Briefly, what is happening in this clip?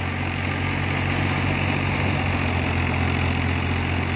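Massey Ferguson 240 tractor's three-cylinder diesel engine running steadily under load, driving a wheat thresher through its PTO shaft.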